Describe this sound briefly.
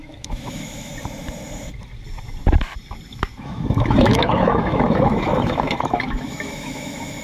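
Scuba diver breathing underwater through a regulator.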